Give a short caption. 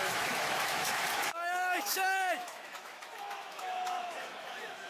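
Football stadium crowd.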